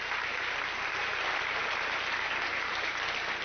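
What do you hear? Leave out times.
Audience applauding, many hands clapping, gradually dying down.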